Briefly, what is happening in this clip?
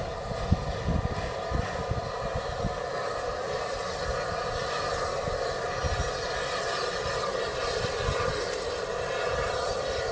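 Rebuilt Bulleid West Country class three-cylinder steam locomotive 34046 Braunton working a passenger train.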